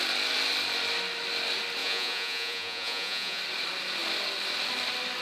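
Dirt bike engine running at a steady pace while riding a rutted dirt track, heard from a camera mounted on the bike, under a steady rushing noise.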